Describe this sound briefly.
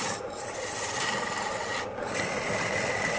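A hand-held turning tool cutting into a spinning wooden form on a wood lathe: a steady scraping, rasping cut with a whistling tone that dips in pitch in places. The cut breaks off briefly several times.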